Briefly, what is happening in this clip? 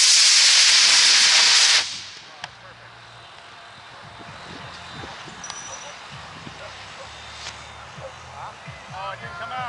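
Model rocket motor firing at liftoff.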